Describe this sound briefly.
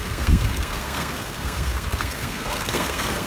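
Sea waves washing and breaking against a rocky shore, with wind buffeting the microphone in low rumbling gusts.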